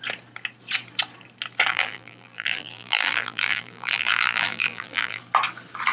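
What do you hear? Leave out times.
A person chewing and biting food close to the microphone.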